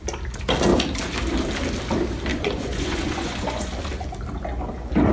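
Water sloshing and gurgling inside two plastic bottles joined neck to neck by a tornado-tube connector as they are turned over and swirled, with small knocks of the plastic being handled. There is a louder slosh about half a second in and again near the end.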